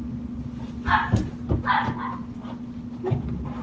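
Puppy inside a plastic crate making two short vocal sounds, about a second apart.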